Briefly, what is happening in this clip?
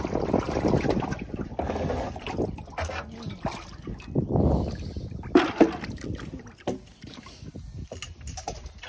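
Live fish splashing and thrashing in water in a plastic barrel as a landing net scoops through it, with wind buffeting the microphone.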